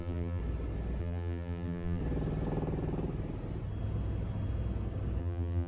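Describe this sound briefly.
Turbine helicopter in flight, heard from inside the cabin: a steady low rotor drone with a thin, constant turbine whine. The sound changes abruptly a few times where the shots are cut.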